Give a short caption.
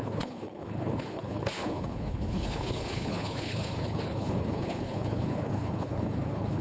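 Loud, distorted street-battle noise: dense, rapid gunfire with several sharp, heavy bangs.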